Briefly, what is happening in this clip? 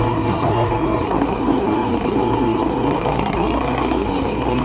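Harley-Davidson Iron 883's air-cooled V-twin running under load on the road.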